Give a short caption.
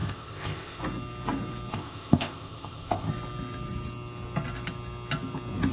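Hand screwdriver driving the screws of a galvanized steel control panel cover: a run of small metal clicks and scrapes.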